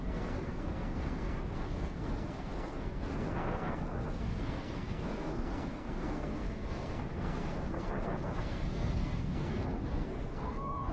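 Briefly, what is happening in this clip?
Wind buffeting the microphone of a camera on the move, a loud steady rushing noise.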